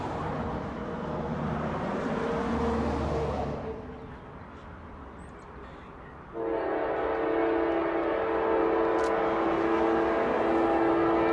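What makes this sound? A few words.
train horn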